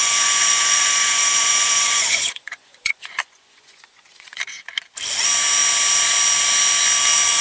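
Myford ML7 lathe running with a steady hum, chuck spinning. It stops about two seconds in, leaving near silence with a few faint clicks, then runs again from about five seconds in.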